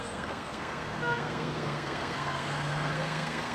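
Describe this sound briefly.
Steady background din of road traffic and city noise.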